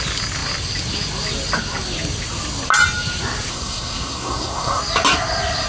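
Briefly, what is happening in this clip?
Lump charcoal burning in a clay cooking stove under a pot.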